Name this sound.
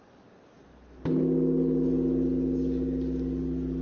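gong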